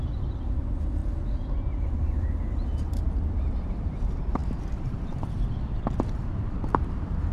inside the pool, mariborski otok - with clogs ...
walking, dry leaf here and there, winds, two boys skating in smaller pool, birds
Kamnica, Slovenia, 1 April 2015, 16:10